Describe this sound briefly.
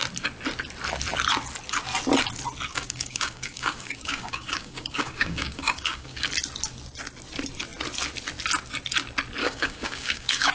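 Crunching and chewing of crispy grilled frog, close to the microphone: many sharp, crackly bites and chews that keep coming without a break.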